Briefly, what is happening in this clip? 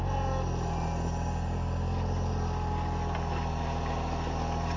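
Takeuchi TB014 mini excavator's diesel engine running steadily under hydraulic load as the bucket drags and levels gravel, with the bucket scraping over stones.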